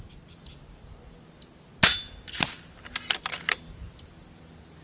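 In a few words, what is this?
air rifle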